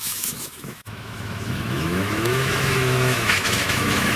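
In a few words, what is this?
snowmobile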